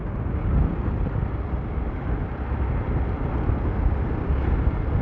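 Heavy wind blast rushing over the microphone of a Hero Xpulse 200 motorcycle at road speed: a steady low rumble with the bike's single-cylinder engine running beneath it.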